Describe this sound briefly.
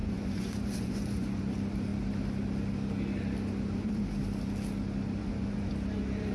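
Steady low hum and rumble of traffic.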